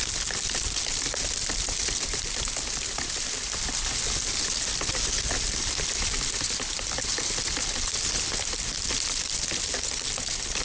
Unnamed Road, Tbilisi, Georgia - Evening at Lisi Lake
Late evening at Lisi Lake far from noises of Tbilisi. Path around the lake is the favorite place of local people for walking, jogging and cycling. Passerby tells about unhappy love and freedom, warm wind rustles dry leaves, bicycle passes, crickets chirping.